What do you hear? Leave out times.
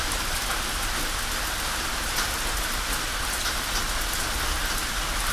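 Rain falling steadily on a tin roof: an even patter with many individual drops striking sharply here and there.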